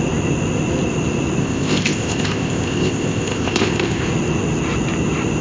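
A few sharp clicks from a fishing reel and rod being handled for a cast, about one and a half and three and a half seconds in, over a steady low rumble.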